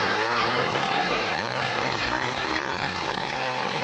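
An engine running steadily in the film's soundtrack, its pitch sliding up and down a few times as it revs.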